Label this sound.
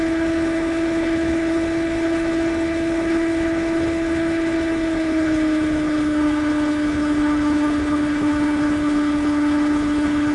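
alternator whine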